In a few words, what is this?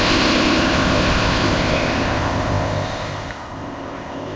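truck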